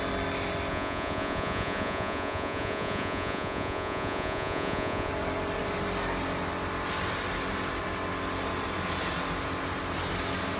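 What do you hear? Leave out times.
UV flatbed printer running, its print-head carriage with UV curing lamp shuttling back and forth over ceramic tiles.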